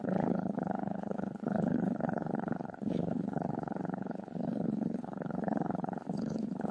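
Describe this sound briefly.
Domestic tabby cat purring loudly and continuously, close to the microphone, swelling and dipping with each breath.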